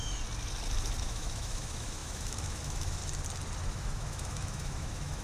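Wind buffeting the microphone outdoors: an uneven low rumble with a faint high hiss.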